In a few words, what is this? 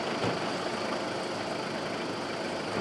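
engine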